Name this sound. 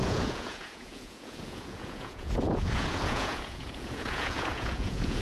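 skis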